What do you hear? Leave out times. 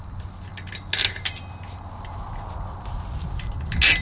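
Small metal clicks and clinks of a bolt and its hardware being handled and fitted by hand through an aluminum wire channel and wooden baseboard.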